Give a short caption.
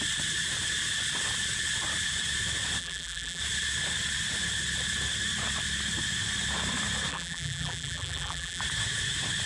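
Steady, high-pitched drone of an insect chorus, with a low rumble underneath and a few faint short ticks and rustles.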